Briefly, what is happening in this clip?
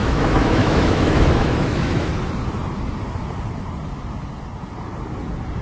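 Small waves breaking and washing up a pebble beach.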